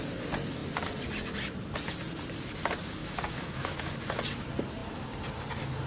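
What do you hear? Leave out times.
Steady rubbing and scratching handling noise, dotted throughout with many small clicks.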